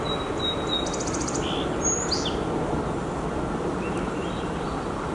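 Steady low background rumble with a few faint, high bird chirps and a brief rapid trill, mostly in the first half.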